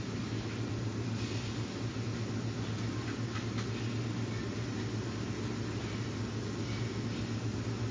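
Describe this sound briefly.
Steady, loud drone of workshop machinery with a strong constant low hum.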